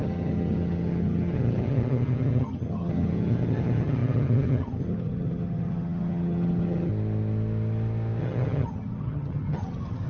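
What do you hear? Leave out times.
Turbocharged 1994 Acura Integra LS four-cylinder engine under hard acceleration, heard from inside the cabin.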